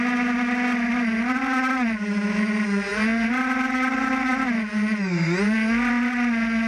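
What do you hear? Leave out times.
Drone's electric motors and propellers whining steadily at a high, even pitch, the pitch dipping briefly several times as the craft manoeuvres.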